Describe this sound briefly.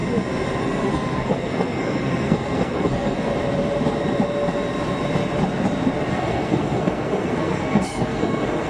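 LNER Azuma high-speed train running along the platform.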